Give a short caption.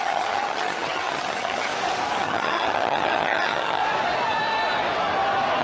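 Crowd of protesters shouting over one another: many raised voices at once, with single yells standing out from the din.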